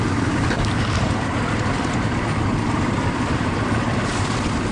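Outboard motors on two small boats running steadily at a distance, a low even drone, with wind on the microphone.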